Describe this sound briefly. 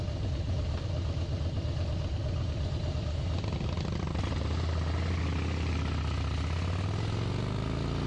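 Harley-Davidson Softail Deluxe's air-cooled V-twin running through Vance & Hines Straight Shots slip-on exhausts, holding a steady speed.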